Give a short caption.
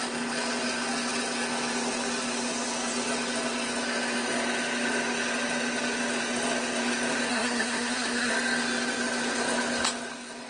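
Bandsaw running steadily, its motor humming under the hiss of the blade cutting wood.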